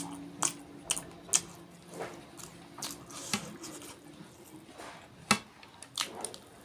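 Close-miked eating sounds of a person chewing rice and curry eaten by hand: wet, squishy chewing and lip smacks with a string of sharp clicks at irregular intervals, the loudest about five and a half seconds in.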